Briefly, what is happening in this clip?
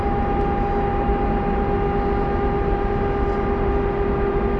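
Electric locomotive standing with its machinery running: a steady low rumble with a constant high-pitched hum.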